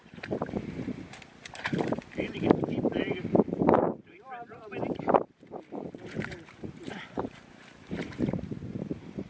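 Axe chopping into a waterlogged log lying in a creek, making irregular knocks amid water splashing.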